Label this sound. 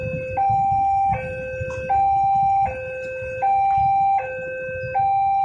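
crossing alarm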